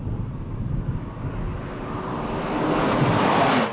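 McLaren MP4-12C supercar with its twin-turbocharged V8, driving toward and past the microphone. The engine and rushing noise grow steadily louder and brighter, peak near the end, then cut off suddenly.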